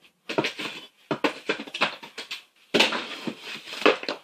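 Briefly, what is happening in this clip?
Crowbar prying and bashing at a bathroom ceiling: irregular knocks, scrapes and creaks of metal on wood, with short crashes as pieces of ceiling break loose.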